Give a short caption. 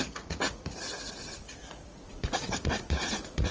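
Graphite pencil scratching on sketchbook paper as lines are drawn, some of them along a clear plastic ruler. It comes in runs of quick strokes with short pauses between.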